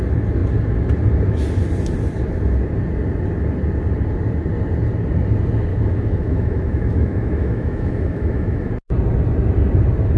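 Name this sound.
car road noise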